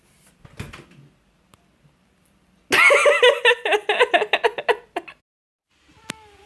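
A person giggling in a quick run of high-pitched bursts for about two seconds, after a single knock about a second earlier. Near the end comes a click and a faint, drawn-out wavering sound.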